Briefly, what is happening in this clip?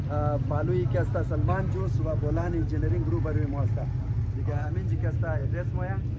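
A man speaking over a steady low rumble of street traffic.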